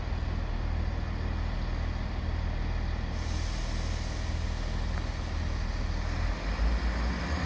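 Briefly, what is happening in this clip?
Diesel train's engine running.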